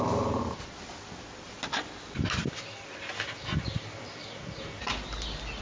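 A small long-haired dog's growl trails off in the first second. Then come scattered sharp clicks and taps, with faint bird chirps in the background.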